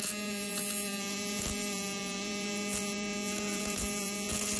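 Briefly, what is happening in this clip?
MIG/MAG welding arc laying another pass of a multipass weld on steel: a steady buzzing hum with irregular crackles and pops throughout.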